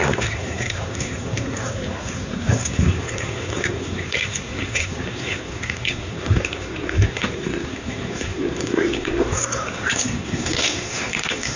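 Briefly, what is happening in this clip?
Two cats chewing and crunching whole raw fish: faint, irregular crunches and clicks of teeth on flesh and bone.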